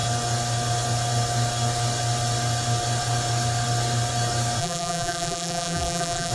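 Koeng on-car brake lathe running, spinning the brake disc on the car's hub: a steady low motor hum with a constant whine over it.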